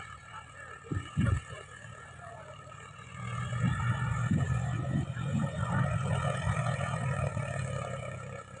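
John Deere 5050D tractor's three-cylinder diesel engine running steadily under load while pulling a rotary tiller, heard from across the field. It grows louder from about three and a half seconds in and drops back near the end. A couple of brief low thumps come just under one and a half seconds in.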